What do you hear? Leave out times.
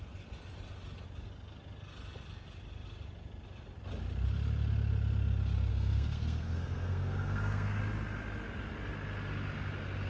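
Low mechanical rumble from the car factory.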